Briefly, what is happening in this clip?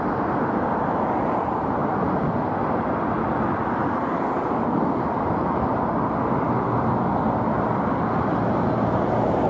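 Airbus A320-214's CFM56 jet engines on approach and landing.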